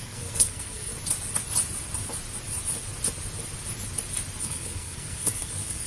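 Paper die-cut flowers and card being handled and pressed down by hand, giving faint scattered clicks and rustles over a low steady hum.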